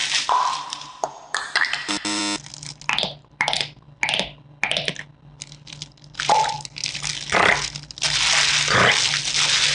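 A run of sharp crackles and crunches: a plastic water bottle being crushed, then bones cracking, both as real sounds and as mouth-made beatbox imitations. The crackling turns denser and more continuous near the end.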